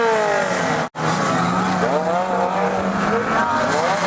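Unlimited banger race cars' engines revving, the pitch rising and falling, with tyres spinning and scrubbing on the tarmac. The sound cuts out completely for an instant about a second in.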